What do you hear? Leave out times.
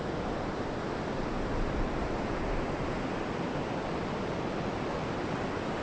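Atlantic surf breaking and washing up the beach: a continuous rushing wash of waves.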